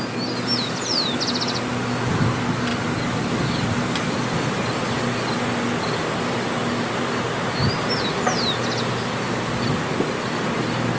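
Open-field ambience: a steady faint hiss with a low hum underneath, and a bird giving a short high call of quick falling notes and a brief trill, twice, about half a second in and again about seven and a half seconds in.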